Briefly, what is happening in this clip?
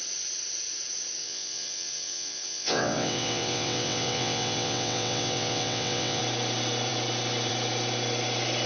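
Steady hiss of the lathe's coolant mist spray.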